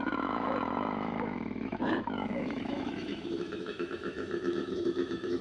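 Koala bellowing: a long, rapidly pulsing call that turns steadier and lower-pitched, more like a pulsing grunt, about two and a half seconds in.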